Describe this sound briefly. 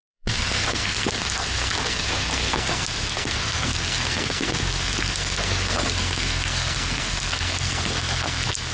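Steady rain falling, with many separate drops ticking close by over an even hiss.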